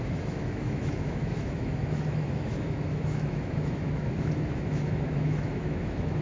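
Steady low outdoor rumble of city background noise, with the faint, regular ticks of a walker's footsteps about every half second.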